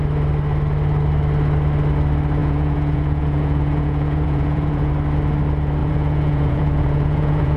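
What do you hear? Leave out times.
Rotorway 162F helicopter's flat-four piston engine and rotors running steadily at flight power with an unchanging hum, while it hovers low over the ground.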